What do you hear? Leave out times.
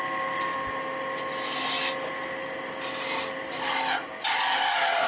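Wood lathe running with a turning tool cutting the bottom of a spinning maple platter: long continuous hissing cuts broken by short pauses, over the lathe's steady hum.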